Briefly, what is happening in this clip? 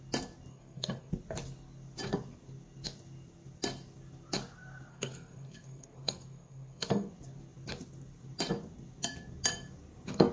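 Metal spoon and chopsticks clinking against a ceramic bowl while mixing instant noodles.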